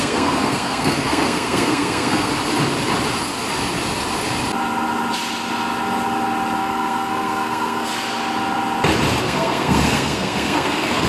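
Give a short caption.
Plastic pipe crusher running, its rotor chopping a white plastic pipe into flakes: a dense crackle of impacts over the steady hum of the machine, changing in character several times.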